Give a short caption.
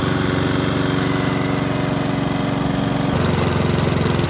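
Single-cylinder four-stroke lawnmower engine, run with sand mixed into its crankcase oil. It catches on a pull of the rope wound round the bare flywheel, rises to speed and runs steadily.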